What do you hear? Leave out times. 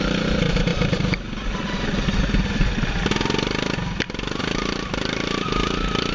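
Racing lawn mower's governed engine, limited to 3650 rpm, running hard under the driver.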